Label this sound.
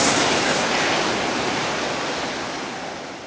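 wind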